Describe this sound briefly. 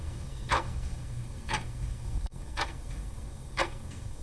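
Clock ticking with a steady, even beat over a low steady hum.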